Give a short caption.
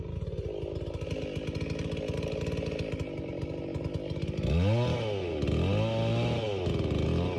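Stihl 066 chainsaw, port-matched with opened-up piston windows, running at high revs while cutting a big log.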